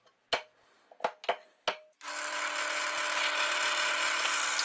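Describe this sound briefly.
Drill press running and boring into a strip of reddish hardwood.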